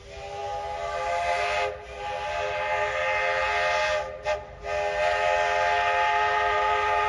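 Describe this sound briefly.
Chime steam whistle of a 4-6-2 Pacific steam locomotive sounding several notes at once in a pattern of long, long, short, long: the grade-crossing signal.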